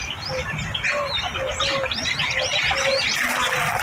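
Small songbirds chirping and twittering, faint, with a low note repeating about twice a second underneath. A rushing noise builds from about three seconds in.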